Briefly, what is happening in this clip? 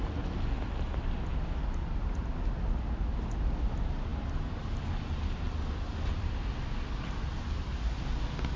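Rainy city street ambience: a steady rush of traffic on wet roads, with a low wind rumble on the microphone.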